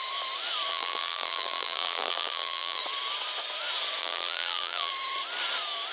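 Angle grinder with a 40-grit ceramic flat disc grinding the steel face of an anvil to flatten it. A steady high whine that wavers slightly in pitch, with a grinding hiss over it.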